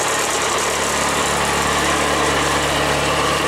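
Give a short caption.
John Deere diesel engine of a Kilby prune shaker running steadily.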